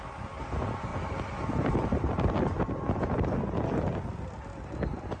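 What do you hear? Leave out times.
City traffic noise with wind buffeting the microphone.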